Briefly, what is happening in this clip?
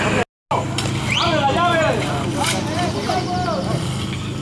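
Indistinct chatter of several people in the background over a steady low engine hum.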